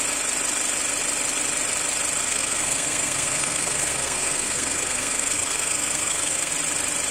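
Mazda CX-3 idling, with its electric radiator cooling fan spinning steadily in the shroud. The fan motor, just repaired for a noise, runs smooth.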